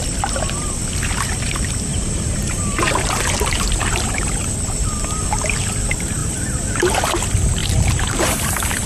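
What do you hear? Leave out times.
Riverside ambience at dusk: a steady high-pitched buzz throughout with short bird chirps now and then, over low rustling and water sloshing around a man wading in the river.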